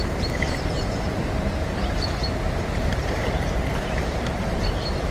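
Low, steady rumble of wind and handling noise on the camera's microphone, with faint, short bird chirps now and then.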